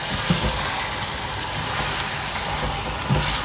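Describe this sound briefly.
Marinated chicken and onion masala sizzling in a large pot while a silicone spatula stirs and scrapes through it. The sizzle fades gradually.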